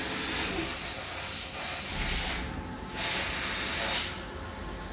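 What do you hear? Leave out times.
CNC deburring machine working on a helical gear shaft.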